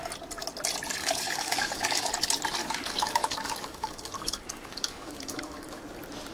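Broth poured from a tilted stainless steel pot into a smaller pot, splashing and trickling, then thinning out toward the end.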